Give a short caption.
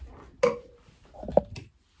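A metal spoon scraping and knocking on a ceramic plate while thick minced-meat and vegetable sauce is spread, with soft wet squishing of the sauce.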